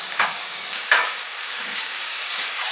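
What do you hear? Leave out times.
Metal chopsticks and a metal spoon clicking and scraping against a stainless steel noodle bowl, about six separate clinks over a steady low background hiss.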